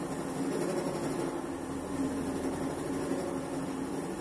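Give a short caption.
Bench drill press running, its spindle turning a valve seat cutter in a Kawasaki KLX150 cylinder head, with a steady hum.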